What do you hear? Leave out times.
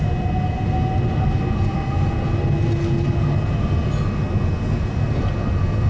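Class 376 Electrostar electric multiple unit heard from inside the carriage while running: a steady low rumble with a faint steady whine.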